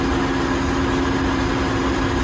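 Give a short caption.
Steady drone of a ship's engine-room machinery, an even hum with two steady low tones over a broad rushing noise.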